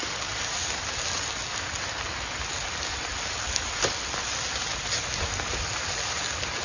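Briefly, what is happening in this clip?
Lamb chops sizzling over hot charcoal on a small camping grill: a steady hiss with scattered sharp crackles.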